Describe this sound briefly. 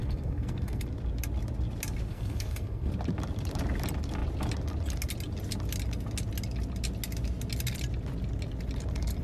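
A pickup truck driving on a snowy road, heard from inside the cab: steady low engine and road rumble with frequent small clicks and rattles.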